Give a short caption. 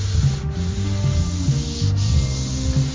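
A hand-held pad rubbed back and forth over a wooden tabletop, making a steady scrubbing hiss in repeated strokes with brief breaks between them.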